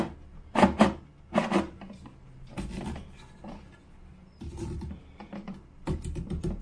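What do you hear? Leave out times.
Plastic back nut of a toilet cistern's flush lever being screwed tight by hand: irregular scraping, rubbing and clicking of plastic on the ceramic cistern wall.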